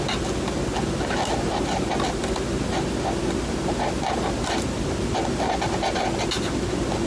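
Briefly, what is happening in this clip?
Hobby knife cutting and scraping at the edge of a cut-out in a foam model-jet wing: faint, irregular small clicks and scratches.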